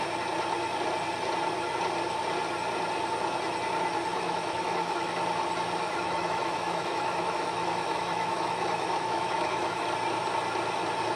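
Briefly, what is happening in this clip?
A gear cutter on a vertical arbor is running and cutting teeth into a gear blank held in a dividing head. The machine runs steadily, with a constant high whine over the cutting noise.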